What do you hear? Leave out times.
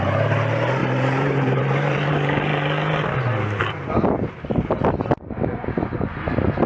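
Off-road 4x4 engine revving under load.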